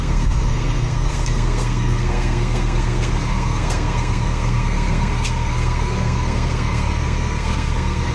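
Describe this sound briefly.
Steady low mechanical hum with a thin, steady whine above it, from a machine running continuously. A few light clicks sound over it.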